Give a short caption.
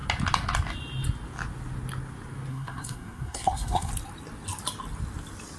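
A plastic Coca-Cola bottle being handled, with a run of sharp clicks and crackles and small liquid sounds.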